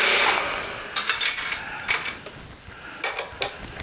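Precision Matthews PM-727M mill-drill spindle running, then switched off and winding down about half a second in. A few light metal clicks follow as the drill chuck is loosened by hand to remove the bit.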